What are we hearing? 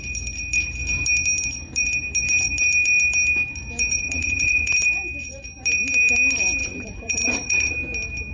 Sound effects > Objects / House appliances
BELLHand-Samsung Galaxy Smartphone, CU Glass, Ringing Nicholas Judy TDC
A glass bell ringing. Recorded at Goodwill.